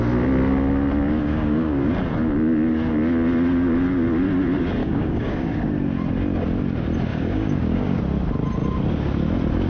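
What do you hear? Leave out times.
Husqvarna FC350 motocross bike's four-stroke single-cylinder engine racing.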